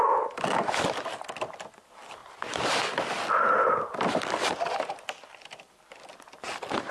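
A woman breathing out hard through her mouth as she works through squat reps, three forceful breaths about three and a half seconds apart, with light crackling and clicking between them.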